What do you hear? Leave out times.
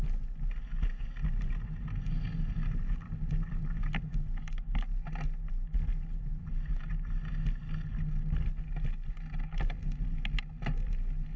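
Wind buffeting the microphone of a camera moving along a paved path: a steady, loud low rumble.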